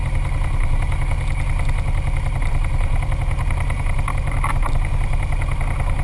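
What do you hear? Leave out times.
ATV engine idling steadily, a low, even running note with no revving.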